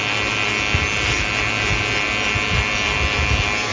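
Electric hair clipper running with a steady buzz as it shaves a head down close to the scalp.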